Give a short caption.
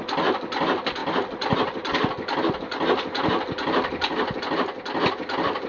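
Ruston Hornsby-type single-cylinder horizontal stationary diesel engine running with a steady, rhythmic mechanical clatter.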